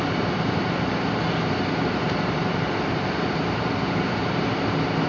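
A SANY tracked excavator's diesel engine running steadily with a low hum.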